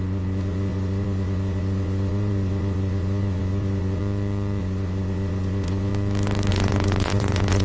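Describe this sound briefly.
Steady electrical mains hum with a ladder of buzzy overtones in the VHS playback audio on a blank stretch of tape.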